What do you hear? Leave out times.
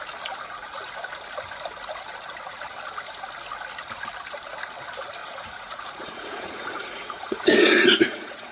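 A faint steady hiss.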